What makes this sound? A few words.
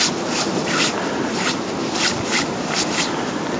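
footsteps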